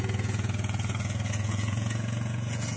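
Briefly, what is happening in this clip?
ATV engine running as the quad tows a boom sprayer away, growing fainter as it goes.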